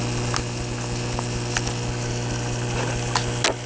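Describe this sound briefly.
Aquarium pump noise: an Aqueon QuietFlow 10 hang-on-back filter and a powerhead running, giving a steady low hum over water bubbling and trickling. A few sharp clicks are scattered through it.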